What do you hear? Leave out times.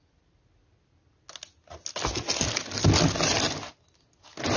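Plastic-wrapped, card-mounted artworks being handled in a cardboard box: cellophane crinkling and card sliding against card, in two bouts after a quiet start.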